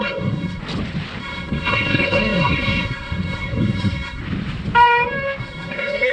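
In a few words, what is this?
bicycle brake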